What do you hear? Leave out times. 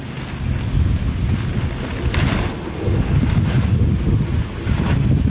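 Wind buffeting the microphone as a heavy low rumble, with a few short knocks or rustles on top.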